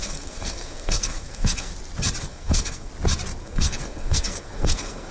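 Bed squeaking in a steady rhythm, about two squeaks a second, each with a low thump under the squeak.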